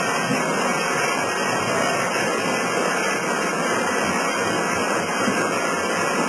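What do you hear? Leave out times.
Historic sawmill machinery running steadily: a frame saw with its drive belts and moving frames, driven by an old electric motor, making a constant dense mechanical noise.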